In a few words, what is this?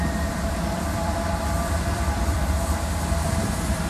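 freight train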